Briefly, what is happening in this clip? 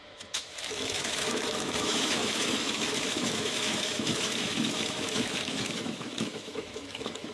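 Twin-shaft shredder's steel cutter blades chewing through paper drinking straws over the steady hum of the running machine.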